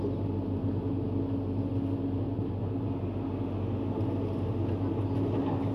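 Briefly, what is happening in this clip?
Hyundai crawler excavator's diesel engine running steadily with its hydraulics working, broken by several sharp knocks and cracks.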